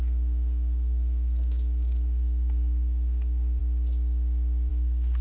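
Steady low electrical hum on the recording, with a few faint computer mouse clicks, about two seconds in and again about four seconds in.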